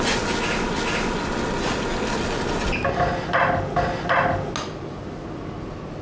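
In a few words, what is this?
boiling water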